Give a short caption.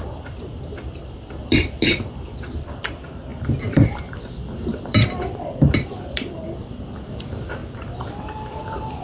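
Metal fork and fingers clinking against glass dinner plates while eating.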